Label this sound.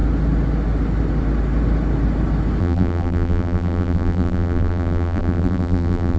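ambient rumble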